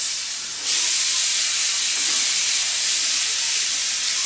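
Chicken frying in a pan, a steady sizzle that gets suddenly louder about half a second in and then holds.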